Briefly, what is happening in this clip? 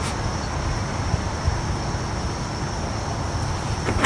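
Steady high chirring of insects.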